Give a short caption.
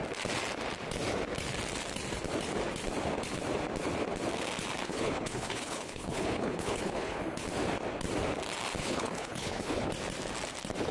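Ground-fired consumer firework cake shooting off a rapid, unbroken barrage of launches and aerial bursts.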